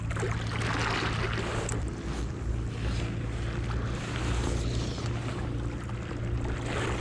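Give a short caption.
A steady low motor drone.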